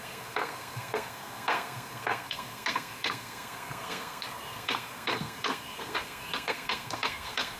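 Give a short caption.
Small claw hammers striking wood scraps and nails on a wooden deck.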